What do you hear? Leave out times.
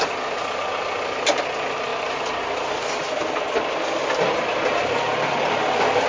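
Kubota 75-horsepower tractor's diesel engine running under way, heard from inside the cab, with scattered clicks and rattles.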